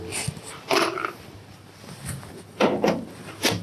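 Several short knocks and clatters as a galvanized spiral ventilation duct is handled and its plastic end caps are pulled off, the loudest about a second in.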